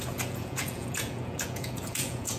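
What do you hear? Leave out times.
Rapid, irregular sharp clicks and cracks of crab legs being broken apart and eaten by hand, over a steady low hum.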